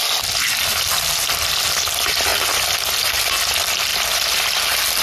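Banana slices deep-frying in hot oil in an aluminium pan, sizzling and crackling steadily, while a metal spoon stirs them through the oil.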